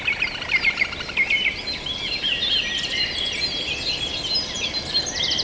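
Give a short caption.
Several songbirds singing at once: overlapping chirps and rapid trills over a steady hiss.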